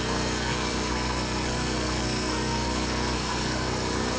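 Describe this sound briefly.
Engine-driven MOSA Magic Weld 200 welder-generator running steadily, its small petrol engine under the crackle of an electric arc welding steel.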